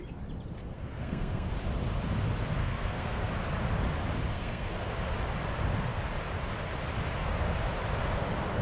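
Ocean surf breaking on a sandy beach, a steady rushing wash, with wind rumbling on the microphone. It swells up about a second in and then holds steady.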